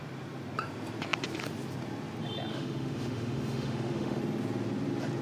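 A steady low motor hum, like an engine running nearby, growing a little louder about halfway through, with a few light clicks near the start.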